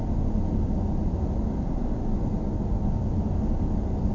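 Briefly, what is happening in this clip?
Steady low rumble of a car driving along at moderate speed, mostly tyre and road noise with the engine underneath.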